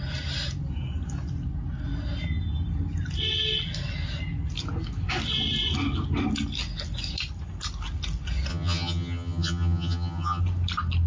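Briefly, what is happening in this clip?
Close-up chewing and wet mouth clicks of a person eating rice and fried katla fish with her fingers, over a steady low hum.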